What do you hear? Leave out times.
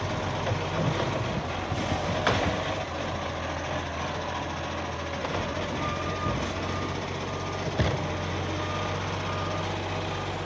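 Side-loading garbage truck running steadily while its automated arm grips and empties a wheelie bin, with a few sharp knocks.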